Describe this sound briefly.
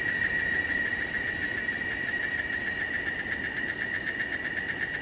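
Insect chorus: a steady shrill drone with overtones under a continuous high hiss.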